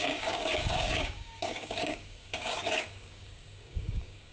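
A metal spatula scrapes and stirs in an aluminium kadai, in three strokes through ground pepper, salt and turmeric in hot oil. After the strokes the oil sizzles softly.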